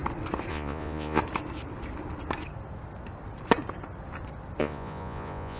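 Tennis ball struck back and forth by racquets in a quick doubles rally: four sharp hits about a second apart, the third the loudest, with faint footsteps on the hard court between them.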